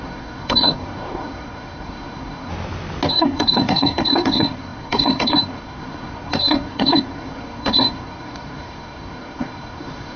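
Buttons on an electric pressure cooker's control panel pressed one after another, each press a click with a short high beep, as the cooking program is set to slow cook. The presses come singly and in quick runs, the longest about eight presses in a row, a third of the way in.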